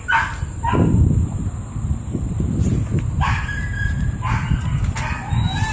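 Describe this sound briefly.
A dog barking and yipping in short separate bursts, several times.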